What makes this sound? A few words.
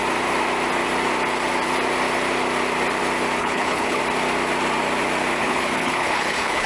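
sawmill engine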